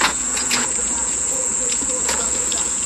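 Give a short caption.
Steady high-pitched insect chorus.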